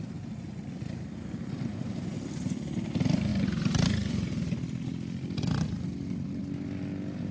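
Go-kart engine running, growing louder around three and a half seconds in, with two short bursts of rushing noise. Near the end it settles to a steady engine tone.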